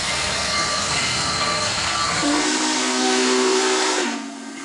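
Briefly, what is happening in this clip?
Union Pacific 844, a 4-8-4 steam locomotive, sounding its chime whistle in three blasts with brief breaks between them, the first shorter than the other two. The steady rumble and hiss of the passing train runs under it and continues after the whistle stops.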